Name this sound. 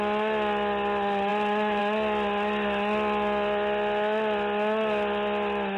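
chainsaw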